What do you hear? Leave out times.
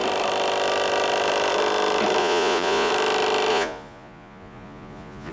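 Electric ticker-tape timer buzzing as it marks the tape during a trolley run.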